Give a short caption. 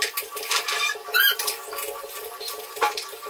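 A toothbrush scrubbing a white plastic soap dish and sink caddy, making irregular scratchy rubbing strokes with a few light plastic knocks, over a steady hum.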